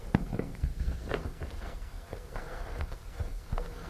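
Handling noise of hands moving a plastic model rocket nose cone and body tube and a paper towel: a scattering of soft clicks and small taps, with a brief rustle about two-thirds of the way through.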